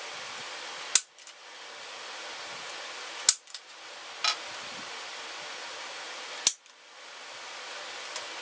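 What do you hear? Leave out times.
Center punch marking hole locations in an aluminum plate.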